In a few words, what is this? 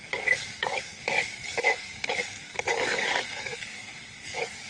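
stirring spoon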